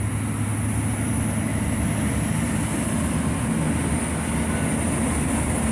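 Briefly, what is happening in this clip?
Diesel regional multiple unit running into the station: a steady low engine drone that grows louder as the train comes closer, with a thin high whine above it.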